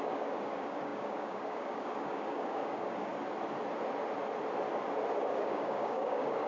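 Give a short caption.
Running sound of a 583 series sleeper EMU motor car, heard from its vestibule deck. The wheels rumble continuously on the rails.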